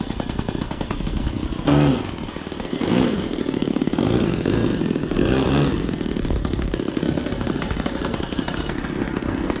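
A .70 four-stroke nitro model aircraft engine running at low throttle as the model biplane taxis on grass, with short throttle blips about two seconds in, again a second later, and once more around five to six seconds in.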